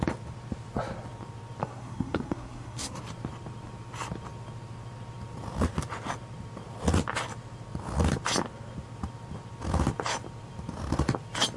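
Kitchen knife slicing through carrot and knocking down onto a thin plastic cutting sheet: slow, irregular chops, sparse at first and more frequent and louder from about halfway, roughly one a second.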